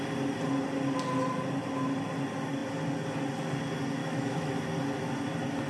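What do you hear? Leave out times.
Electric butcher's meat grinder running steadily under load, mincing rib meat fed in with a wooden pusher: a constant motor hum at one steady pitch.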